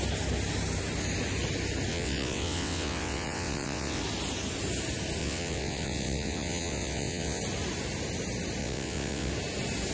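Steady roar of aircraft turbine engines running on an airport apron, with a thin, high steady whine over it.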